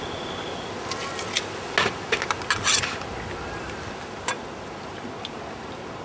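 Hand tools being handled: a tape measure put away and a steel square picked up, giving a quick run of sharp clicks and metallic clatter about one and a half seconds in and one more click a little later, over a steady background hiss.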